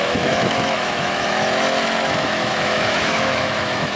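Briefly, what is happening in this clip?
Small petrol engine of a homemade motorized ride-on board running steadily, its pitch rising and falling as it carries the rider along.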